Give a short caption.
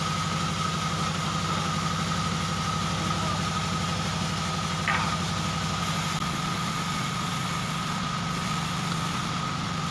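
A sawmill band saw runs steadily as wooden planks are fed through the blade and ripped into boards.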